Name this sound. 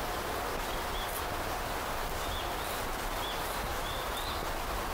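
bird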